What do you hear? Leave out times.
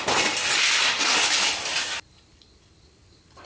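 Folding camp fire pit being set up: its thin steel stand and tray clinking and clattering against each other in a string of separate sharp clanks and rattles.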